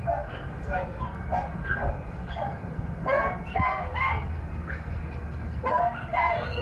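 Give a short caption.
Dogs barking in short, scattered bursts.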